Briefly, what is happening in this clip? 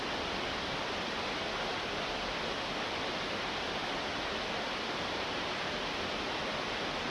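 Small cascading waterfall: water rushing steadily over rocks, an even, unbroken sound with no changes.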